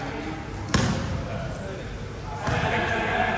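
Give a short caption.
Basketball bouncing on an indoor court floor during play.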